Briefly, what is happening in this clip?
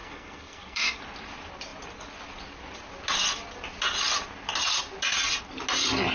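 Metal spoons scraping and clinking against stainless steel plates while eating soft porridge.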